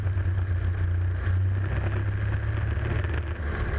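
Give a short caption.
Racing kart engine heard on board at racing speed, running hard, its revs dropping and climbing again through the corners.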